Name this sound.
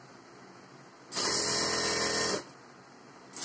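sewing machine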